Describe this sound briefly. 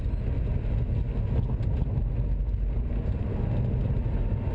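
Subaru Legacy B4's flat-four boxer engine driven hard.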